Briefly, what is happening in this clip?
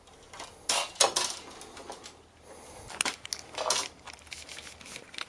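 Handling noise from fishing gear being moved about: scattered rustles, clicks and knocks.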